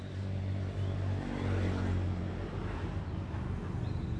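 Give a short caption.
Road traffic: a motor vehicle's engine running close by.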